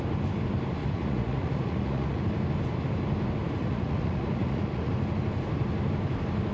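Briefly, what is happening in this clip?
Cummins ISL9 inline-six diesel engine of a 2011 NABI 40-SFW transit bus running steadily under way, heard from inside the bus.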